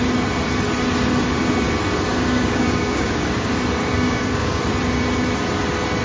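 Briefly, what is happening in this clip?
Auto-tying baler machinery running: a steady mechanical hum with a pulsing low tone.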